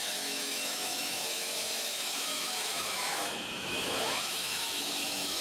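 Bench-mounted circular stone saw cutting through slate: a steady, loud, hissing grind that eases briefly about three and a half seconds in.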